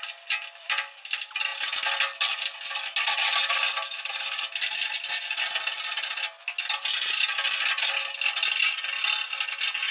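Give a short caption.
Hand scraper scraping old gooey tar sealer off the inner steel panel of a 1974 Ford F250 door: an uneven, scratchy scraping in short strokes with small clicks, swelling and easing as the blade works.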